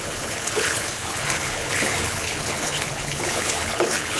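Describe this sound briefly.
A wooden spatula stirs beef curry in a steel pot, scraping now and then against the pot. The thick gravy bubbles and sizzles as it simmers.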